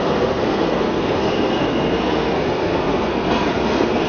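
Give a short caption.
A New York City Subway A train pulling into an underground station: steady rumble of the train.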